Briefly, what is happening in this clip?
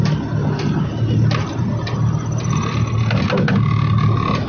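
Car engine running at low speed, heard from inside the cabin as a steady low hum.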